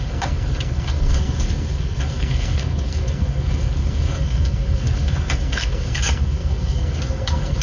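Cardboard packing insert being pulled out of a 3D printer's frame: scattered rustles, scrapes and light knocks, a few louder ones past the middle, over a steady low hum.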